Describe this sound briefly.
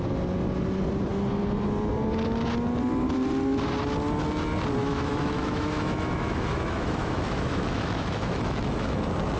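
Kawasaki Ninja ZX-10R inline-four engine running under way, its pitch climbing with the revs and stepping down sharply at gear changes several times. Wind rushes over the microphone throughout, with a few brief louder gusts.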